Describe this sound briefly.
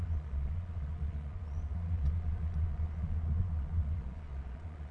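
Wind buffeting an outdoor microphone: a low, uneven rumble that swells and eases in gusts. A few faint, short, high chirps come through now and then.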